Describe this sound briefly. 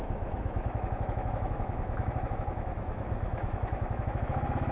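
Royal Enfield Thunderbird 350X motorcycle's single-cylinder engine running steadily while being ridden.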